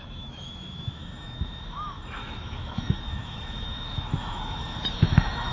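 Eachine E129 micro electric RC helicopter in flight, its motor and rotor giving a steady high-pitched whine that grows louder as it comes closer. Wind rumbles on the microphone underneath.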